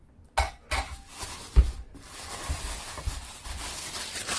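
Crinkling and rustling of the thin wrapping being pulled off a stack of enamel bowls, with a few soft knocks as they are handled, the loudest a little under two seconds in.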